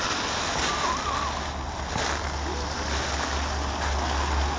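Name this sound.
wind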